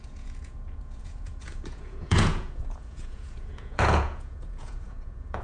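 Two sharp knocks on the work table, about a second and a half apart, while scissors and craft foam are being handled.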